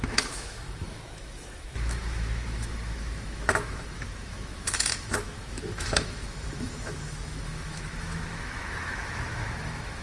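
Small tools and a plastic terminal block handled on a tabletop: a few sharp metallic clicks and taps, bunched in the middle, over a steady low hum.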